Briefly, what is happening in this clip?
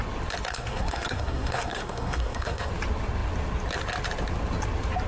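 A prairie dog licking and mouthing the metal ball-tipped spout of a cage water bottle, drinking: irregular sharp clicks, some in quick pairs and clusters, as the spout's ball and metal tip are knocked.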